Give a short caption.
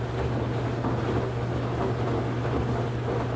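Washing machine running: a steady low hum from the motor and turning drum, with an irregular swishing noise layered over it.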